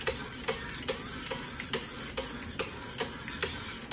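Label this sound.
sharpening stone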